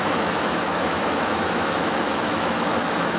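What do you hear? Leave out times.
Diesel railcar's engine running steadily.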